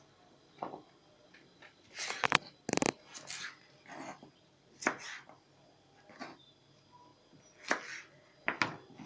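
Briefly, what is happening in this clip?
Scattered light clicks and knocks of kitchen prep: cut vegetables and garlic cloves being handled in an earthenware güveç pot.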